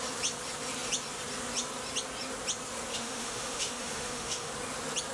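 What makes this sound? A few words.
honeybees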